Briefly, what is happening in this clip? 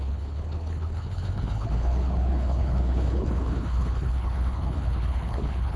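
1945 Hough wheel loader's engine running while it loads dirt with its bucket.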